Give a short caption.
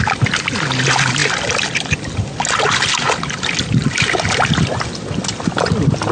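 Hands splashing and sloshing through shallow muddy water as they grope in the mud for fish, with irregular splashes and drips.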